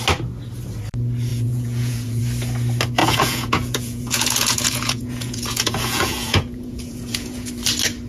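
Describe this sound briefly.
Paper prints, stickers and plastic packaging being handled on a desk: rustling, light taps and clicks, over a steady low hum.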